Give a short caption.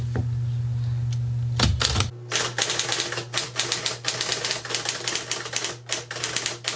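A 1950s Smith-Corona 5TE Typebar Electric portable typewriter: its motor starts with a steady hum.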